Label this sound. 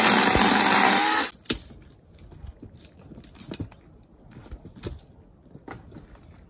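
power tool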